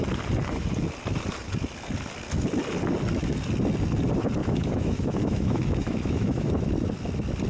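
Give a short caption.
Mountain bike riding down a dirt trail: tyres rolling over the dirt and the bike rattling over bumps, with wind buffeting the microphone.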